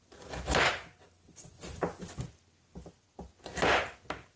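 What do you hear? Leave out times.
Kitchen knife chopping carrot on a plastic cutting board.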